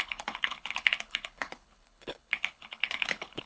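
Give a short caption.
Typing on a mechanical keyboard with lubed Cherry MX Brown tactile switches (45 g) in an aluminium plate, with OSA keycaps.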